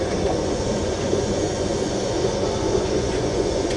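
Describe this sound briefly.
Steady rushing hiss of a gas stove burner with a pot of rice, soya chunks and water boiling hard on it.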